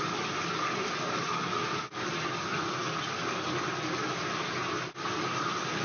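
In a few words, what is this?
bathtub faucet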